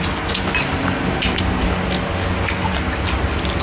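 Chewing and small mouth and tableware sounds while eating, close to the microphone: scattered short clicks, about ten in four seconds, over a low steady hum.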